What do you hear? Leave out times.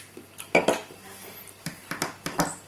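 Wet lip smacks and tongue clicks of a man tasting a mouthful of beer: a string of short, uneven clicks.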